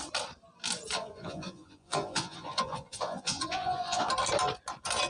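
Light metal clicks and scrapes of a coil spring being worked by hand through the strip of a Honda CD70's double stand, irregular and busier in the second half.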